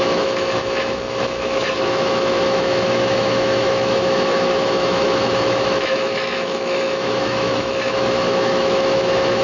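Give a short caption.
Bench disc sander running with a steady motor hum while a steel bearing race is pressed against the abrasive disc to deburr its sharp edge. The grinding noise swells and eases repeatedly as the part is pressed on and eased off.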